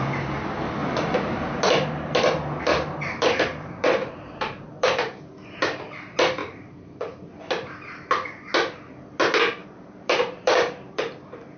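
A metal spoon clinks and scrapes against the spout of a blender jug, pushing a thick avocado-banana blend out into a glass. From about one and a half seconds in there is a run of sharp, irregularly spaced clinks, roughly one or two a second.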